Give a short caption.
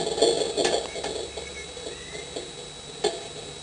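Tit nestlings stirring inside a wooden nest box: scattered scratchy rustling as the chicks shift in the nest material.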